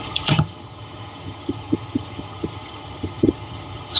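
A sharp click about half a second in, then faint, scattered soft taps and scratches of a marker writing on a handheld whiteboard.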